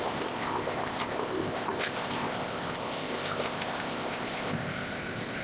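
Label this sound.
stream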